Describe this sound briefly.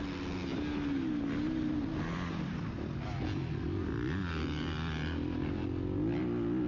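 Motocross dirt bike engine being ridden hard.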